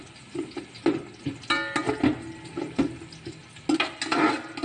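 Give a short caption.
A metal spoon scraping and clinking against an aluminium pot as chopped garlic, onion and chilies are stirred in sizzling oil.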